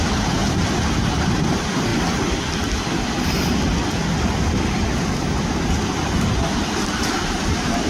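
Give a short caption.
Surf breaking on the shore, a steady rush of waves, with wind buffeting the microphone and faint voices of people on the beach.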